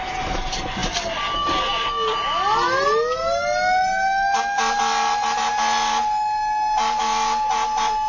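Fire tanker's siren wailing, heard from inside the cab. It sweeps down and back up about two and a half seconds in, holds a steady high pitch, then falls and rises again near the end.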